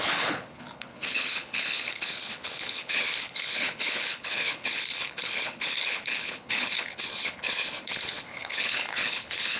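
Aerosol can of spray paint sprayed in many short hissing bursts, about two a second, starting about a second in.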